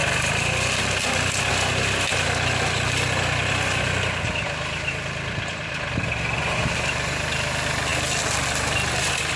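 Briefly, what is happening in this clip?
Kubota L4018 tractor's four-cylinder diesel engine running under load while pulling a disc plough through grass and soil, with occasional short knocks and clanks.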